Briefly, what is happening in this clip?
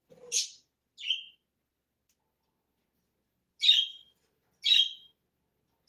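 Pet bird chirping in short, high calls: one call.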